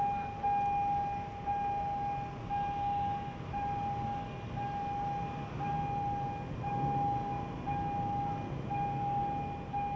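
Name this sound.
level crossing alarm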